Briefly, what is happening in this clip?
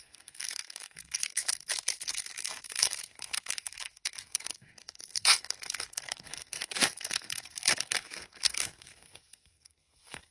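A Magic.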